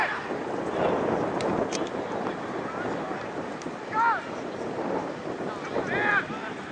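Wind buffeting the microphone on an open football ground, with short distant shouts of people calling out three times: at the start, about four seconds in, and about six seconds in.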